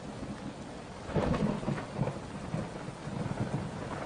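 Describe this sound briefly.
Typhoon storm: steady heavy rain and wind noise.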